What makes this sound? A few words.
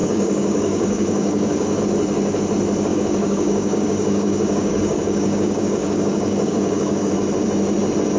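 washing machine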